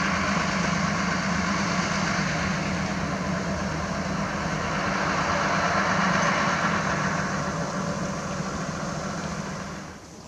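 Lyd1 narrow-gauge diesel locomotive running steadily as it hauls its passenger train past, a low engine hum under the rumble of the train. The sound swells, then fades and drops away sharply near the end.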